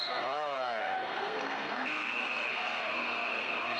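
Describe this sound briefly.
Basketball game in a gymnasium: sneakers squeaking on the hardwood floor amid shouting voices.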